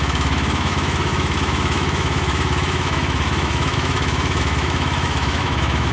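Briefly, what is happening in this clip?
Wood-Mizer LX25 band sawmill's gasoline engine idling.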